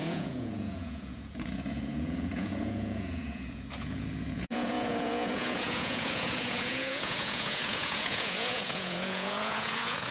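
Street-race car's engine revving up and down in repeated blips, then launching: a dense rush of engine and tyre noise as it accelerates away, the engine pitch climbing, fading near the end.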